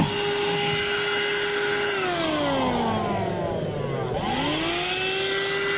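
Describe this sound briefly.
AGARO Extreme handheld wet & dry car vacuum cleaner running with its nozzle worked directly over seat fabric and floor carpet: a steady high motor whine with a rush of suction air and a couple of brief clicks.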